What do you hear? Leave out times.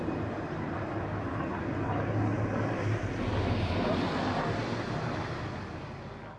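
Aircraft flying over.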